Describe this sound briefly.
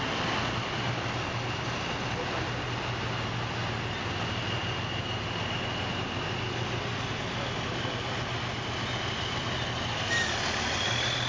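Diesel engines and tyres of a slow-moving column of heavy military vehicles, led by a sixteen-wheel MZKT-79221 missile launcher carrying its ICBM canister, with a steady deep engine drone.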